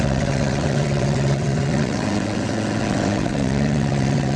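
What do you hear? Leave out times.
Freshly rebuilt marine Oldsmobile 455 V8 running during its camshaft break-in, held at a fast idle.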